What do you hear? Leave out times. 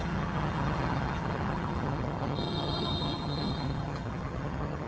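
City street traffic: cars driving through an intersection, a steady rumble of engines and tyres.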